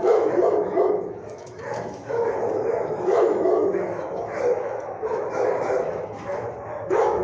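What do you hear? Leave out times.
Dogs in shelter kennels barking, the barks overlapping with hardly a pause.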